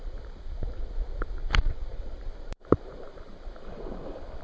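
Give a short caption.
Sea kayaks being put in at a grassy creek bank: irregular splashing and scraping of paddles and hulls in shallow water and reeds, over a low rumble.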